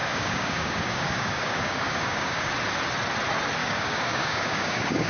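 Floodwater pouring over a dam's overflow weir: a loud, steady rush of water.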